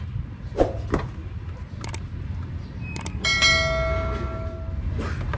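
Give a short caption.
Ratchet screwdriver clicking as it drives screws fixing a plastic mud guard to the wheel-arch flare.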